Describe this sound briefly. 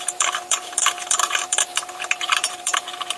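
Adjustable wrench clinking on a nut and the sheet-metal lamp base as the stem nut is worked loose in short turns: a long run of irregular sharp metal clicks and taps.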